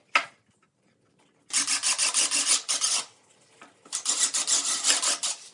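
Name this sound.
impact driver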